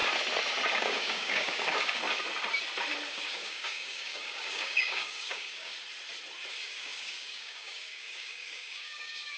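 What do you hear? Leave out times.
GWR 1366-class pannier tank steam locomotive running light at low speed, hissing steam with scattered knocks.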